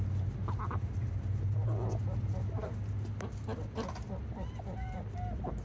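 Domestic ducks giving soft, short chattering calls and quacks while they drink, with a run of brief clipped notes a little past the middle. A steady low hum runs underneath.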